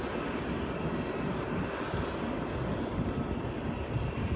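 Jet engines of a taxiing Airbus A319 running at low power, a steady rumble.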